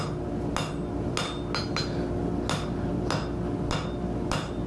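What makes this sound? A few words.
hammer on anvil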